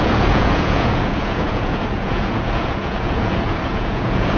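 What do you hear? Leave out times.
Sound-design collage of digitally processed field recordings: a dense rushing noise that swells and ebbs.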